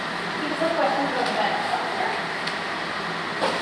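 Indistinct voices of people talking, over a steady hiss of background noise, with one sharp click near the end.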